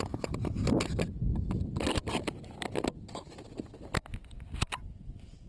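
Handling noise on a GoPro in its plastic housing: a run of clicks, knocks and scrapes, then two single sharp clicks near the end. Under it runs a low wind rumble on the microphone.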